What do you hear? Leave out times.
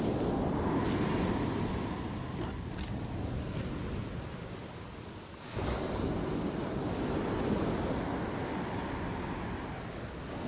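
Ocean surf breaking and washing up a rocky shoreline, rising and falling wave by wave.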